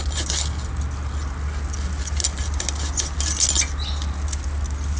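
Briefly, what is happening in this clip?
Scales being scraped off a Mrigal fish on an upright boti blade: bursts of quick, crisp, gritty scraping strokes, with a steady faint low hum underneath.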